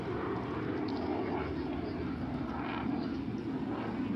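F-16 fighter jet's engine noise, loud and steady with a deep rumble, from a jet flying its display.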